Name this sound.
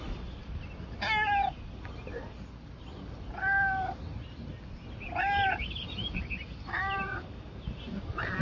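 cat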